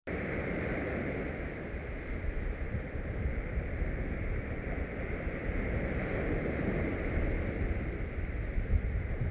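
Wind blowing across a kite buggy's onboard camera microphone, starting abruptly just after the beginning and rumbling unevenly in gusts throughout.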